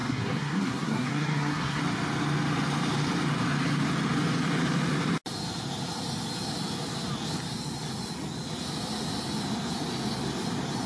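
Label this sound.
engine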